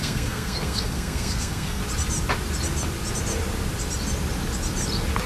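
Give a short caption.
Great tit fledgling begging for food: many short, high-pitched calls in quick clusters, over a steady low rumble.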